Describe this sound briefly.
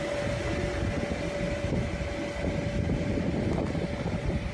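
Steady hum of an inflatable bounce house's electric blower fan.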